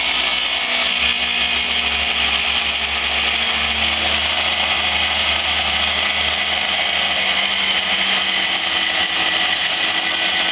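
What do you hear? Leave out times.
Abrasive chop saw cutting through steel square tube and angle, its cut-off wheel grinding steadily with a high whine.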